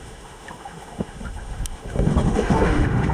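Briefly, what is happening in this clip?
Scuba diver breathing on a regulator underwater.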